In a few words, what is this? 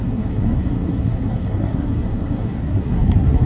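car interior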